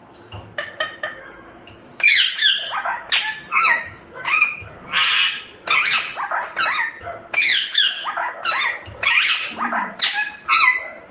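Indian ringneck parakeet giving a rapid run of loud, sharp squawks, each call a quick glide in pitch, starting about one and a half seconds in and going on almost to the end. A few faint clicks come before the calls.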